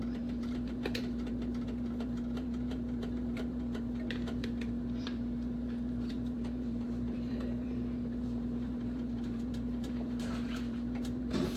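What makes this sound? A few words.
hum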